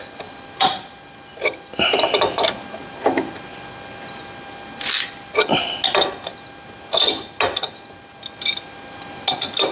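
Socket ratchet clicking and rattling in short, irregular bursts as it is swung back and forth to tighten the locking nut on a wheel hub puller, with metal clinks of the tool on the puller.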